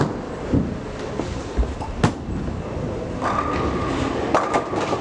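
Bowling alley din: a steady rumble of balls rolling down the lanes, broken by several sharp knocks and clatters of pins and balls, the loudest about two seconds in.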